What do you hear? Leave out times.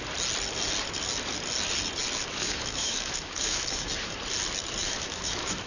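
Spinning reel being cranked to bring in a line under load, a steady fast ratcheting of its gears and clicker. The angler says his drag just wouldn't tighten.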